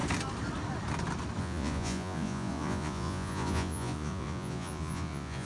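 Small amusement-park ride train running along its track, heard from aboard: a steady low rumble with the carriages rattling and clicking now and then.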